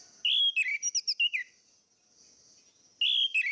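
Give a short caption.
Orange-headed thrush (anis merah) singing hard.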